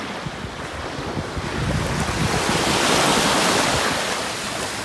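Small waves breaking and washing up on a sandy shore, swelling louder about halfway through, with wind rumbling on the microphone.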